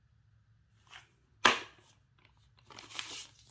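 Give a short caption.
Plastic bag wrapping and paper cards crinkling and rustling as a hand handles them in a router's packaging box, in a few short spells.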